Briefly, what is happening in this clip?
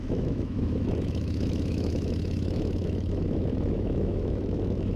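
A cruiser motorcycle's engine running steadily at road speed, with wind noise rushing over the microphone.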